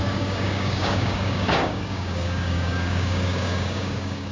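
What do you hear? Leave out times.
Caterpillar 325 tracked excavator's diesel engine running steadily as it breaks up a concrete-block building.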